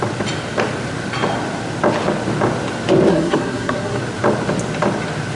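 Irregular light knocks and clicks, about a dozen, scattered unevenly over a low steady hiss of room noise.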